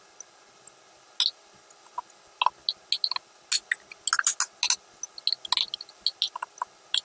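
Two metal forks shredding slow-cooked beef, their tines clicking and scraping against the sheet pan and the crockpot. The clicks are light and irregular, starting about a second in.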